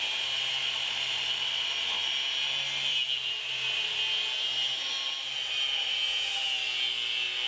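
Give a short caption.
Angle grinder with a cut-off wheel cutting through an old steel mower blade clamped in a vise.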